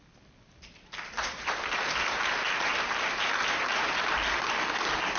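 Audience applauding in a large hall: after about a second of hush, many hands start clapping together and keep up a steady, even applause.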